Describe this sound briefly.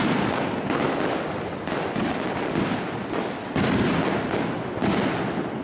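Fireworks display.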